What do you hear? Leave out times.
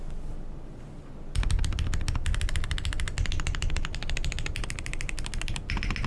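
Typing on a Zoom65 EE V2 mechanical keyboard: fast runs of keystroke clacks.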